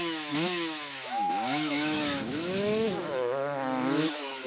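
GasGas MC250 two-stroke motocross bike being ridden, its engine revving up and falling off several times as the rider works the throttle.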